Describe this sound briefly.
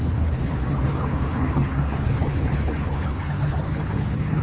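Road traffic: cars and a pickup driving over a railroad grade crossing.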